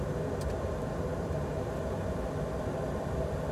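Steady cockpit noise of a light business jet climbing just after takeoff, with engines at takeoff power: an even rush with a low hum underneath. A faint click comes about half a second in.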